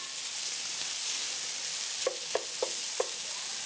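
Beyond Beef crumbles with onion and tomato sizzling in a pan while a wooden spoon stirs them. The spoon knocks against the pan once near the start and four times in quick succession about halfway through, each knock with a brief ring.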